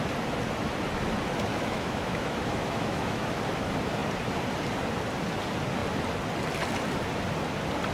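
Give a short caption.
Fast mountain river running over stones and rapids: a steady, even rush of water.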